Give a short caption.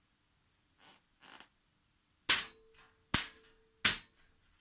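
Perforated metal shelf being knocked and pressed into a tubular metal trolley frame.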